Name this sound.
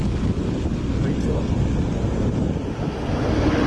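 vehicle engine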